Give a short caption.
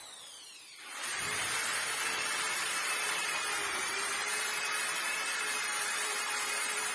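Electric angle grinder fitted with a sanding disc, sanding down a painted wooden door.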